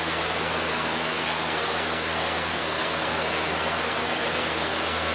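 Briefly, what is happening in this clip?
Aircraft engines running on the ground: a steady rushing noise with a low hum and a faint high whine.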